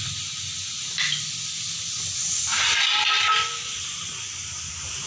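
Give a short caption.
Steady hiss.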